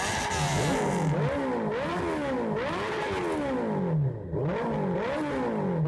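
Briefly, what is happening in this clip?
Honda CB650R's inline-four engine, breathing through a full aftermarket exhaust system, revved over and over in neutral, the pitch climbing and dropping with each blip of the throttle in quick succession.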